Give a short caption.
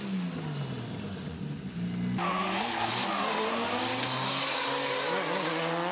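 Drift cars sliding at full throttle: engines revving up and down over and over, with tyres squealing and skidding. The sound jumps abruptly a few times as it changes from one car to the next.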